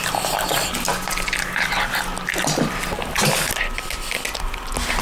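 Dog eating: wet food chewed from a steel bowl, then a chew stick gnawed, heard as an irregular run of small wet clicks and crunches.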